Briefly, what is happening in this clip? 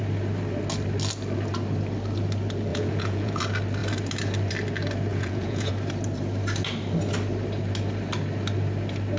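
Scattered clinks and knocks of jars, containers and a plastic cup being taken from and put back into an open fridge's shelves, over a steady low hum.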